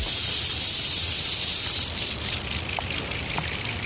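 Steady high-pitched buzzing of insects in summer grass, which drops sharply to a much fainter hiss about two seconds in, with a couple of faint ticks near the end.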